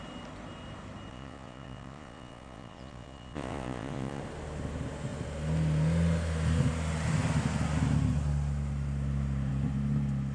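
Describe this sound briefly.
Cars driving slowly past one after another: engine hum and tyre noise swell as each goes by, a modern MINI convertible among them.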